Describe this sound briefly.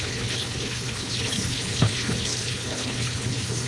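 Kitchen tap running a thin stream of cold water onto crab legs in a stainless steel sink, a steady splashing hiss, to thaw them.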